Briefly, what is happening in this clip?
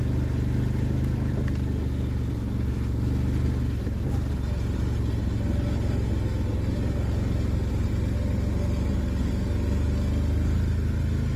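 Can-Am 1000 ATV's V-twin engine running at steady, moderate throttle while riding.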